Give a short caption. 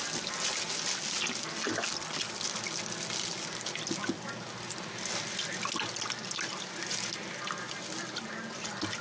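Water splashing and sloshing as hands rub the charred skin off roasted poblano chiles in a plastic tub of water.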